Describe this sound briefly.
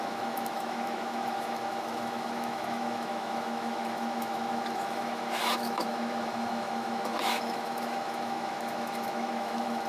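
Steady background hum with several held tones, broken by four sharp clicks of wooden chopsticks against a glass bowl, the loudest late on. Faint wet eating sounds in between.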